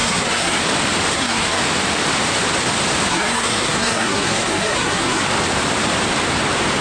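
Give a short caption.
Ocean surf on a beach: a steady, even wash of noise with no separate wave crashes standing out.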